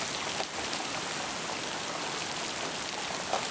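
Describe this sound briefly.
Heavy rain falling steadily, a dense even hiss with a few distinct drop impacts standing out now and then; no thunder.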